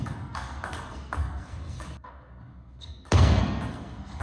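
Table tennis rally: the ball clicking off rubber paddles and the table, sharp clicks a few tenths of a second apart, with two heavier thuds, one right at the start and one about three seconds in.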